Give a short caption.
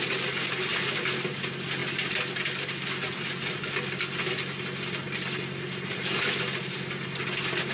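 AGR Leopar 10 mulcher-shredder, driven by a tractor's engine, shredding pruned orchard branches: the engine runs steadily under load beneath a continuous crackling and crunching of wood. The crunching swells into several louder surges as thicker branches go in.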